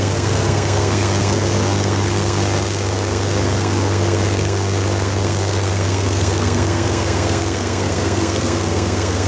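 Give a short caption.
Avro Lancaster bomber's Rolls-Royce Merlin V12 piston engines running on the ground with propellers turning, a loud, steady drone.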